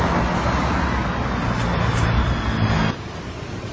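Street traffic noise: a motor vehicle running close by with a low rumble, cutting off abruptly about three seconds in to a quieter background.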